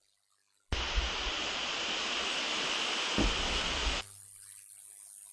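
A steady, static-like hiss starts suddenly about half a second in. It runs for about three seconds with a low rumble near its end, then cuts off abruptly, leaving only a faint low hum.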